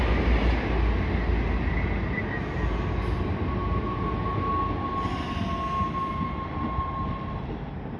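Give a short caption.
NS Sprinter Lighttrain (SLT) four-car electric multiple unit approaching and running in along the platform.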